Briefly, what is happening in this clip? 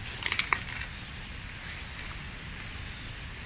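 A series of sharp chopping strikes from a hand tool, each blow short and separate.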